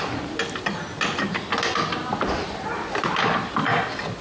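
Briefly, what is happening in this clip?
Hand ratchet clicking and metal tools clinking in irregular bursts while bolts are run in on an engine mount bracket.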